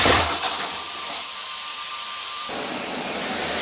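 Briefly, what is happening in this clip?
Battery-powered LEGO City toy trains running on plastic track: a steady whirr of small electric motors with wheels rattling over the track joints, swelling as a train nears and dropping off abruptly several times.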